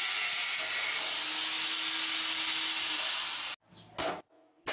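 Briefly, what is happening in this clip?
Angle grinder grinding on a metal frame, running continuously with a high whine that dips briefly now and then as the disc bites.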